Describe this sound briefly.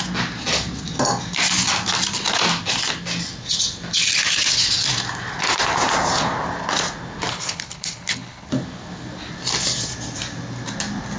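Small steel scissors snipping through black paper in short, irregular cuts, with the paper rustling as the cut sheet is handled and turned.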